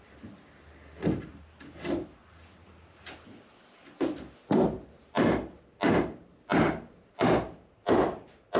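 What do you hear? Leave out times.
Wooden handrail being knocked into its snug-fitting joints with a hand-held block of wood.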